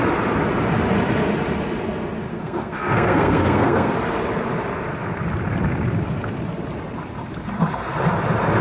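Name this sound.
ocean waves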